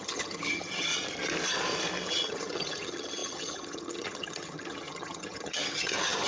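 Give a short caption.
A metal ladle stirring thick pork curry in a pressure-cooker pot, scraping and clinking against the pot's sides in short bouts.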